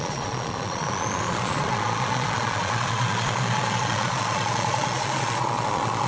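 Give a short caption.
Cummins ISM 10.8-litre inline-six turbo diesel of a 2005 Kenworth T800 semi tractor running as the truck drives slowly around.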